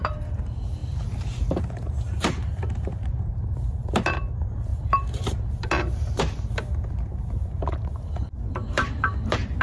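A metal spoon clinking and knocking against a large enamel pot and a ceramic bowl as foam is skimmed off boiling pea soup. The clicks are sharp and irregular, a few of them ringing briefly, over a steady low rumble.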